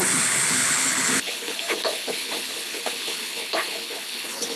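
Chopped onions, curry leaves and dried red chillies sizzling in hot sesame oil in a nonstick kadai as they are sautéed toward golden brown, with light scraping ticks from a wooden spatula stirring them. The sizzle eases a little about one and a half seconds in.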